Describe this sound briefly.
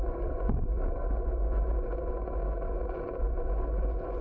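Steady wind and road rumble on a bicycle-mounted camera's microphone while riding.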